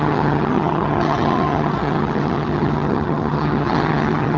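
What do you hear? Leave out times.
Ice hockey rink sound: a steady scraping rush of skates on the ice over a faint constant hum, broken by a few sharp knocks of sticks and puck.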